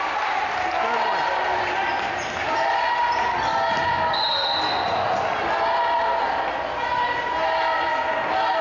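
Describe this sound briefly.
Basketball game in a gym: the ball dribbling on the hardwood court under steady, overlapping crowd voices that echo in the large hall.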